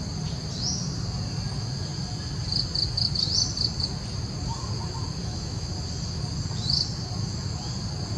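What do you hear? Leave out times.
Insects calling steadily: a constant high-pitched buzz.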